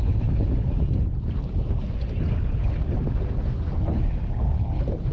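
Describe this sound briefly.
Wind buffeting the microphone over choppy open sea, with the water washing around a small boat.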